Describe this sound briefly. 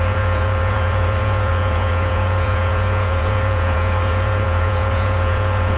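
Steady electrical mains hum on a webcam microphone's recording: a constant low hum with a set of fixed higher tones over it that never change.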